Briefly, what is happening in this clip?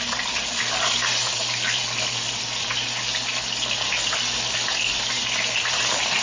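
Tilapia frying in hot cooking oil in a pan, a steady sizzle throughout, with a few sharp clicks of metal tongs handling the fish.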